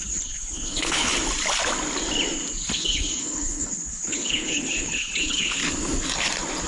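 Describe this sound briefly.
Birds chirping in short high notes.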